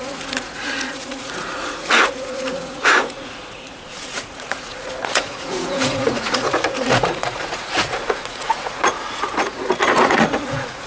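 Flying insects buzzing, the drone coming and going as they move about. Two sharp knocks about two and three seconds in, and a flurry of clicks and rustling near the end.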